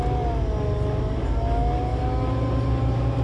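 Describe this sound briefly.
Solaris Urbino 18 IV articulated bus with a 240 kW DAF diesel engine and Voith Diwa 6 automatic gearbox on the move.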